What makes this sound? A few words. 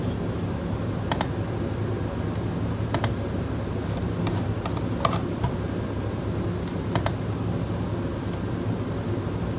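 computer mouse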